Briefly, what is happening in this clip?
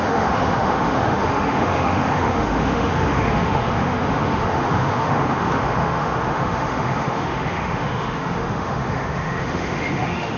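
Outdoor background noise.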